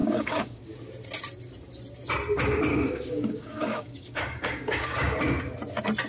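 Trowel scraping and clinking as tile adhesive is scooped and spread for a decorative cladding stone: a string of short scrapes and knocks.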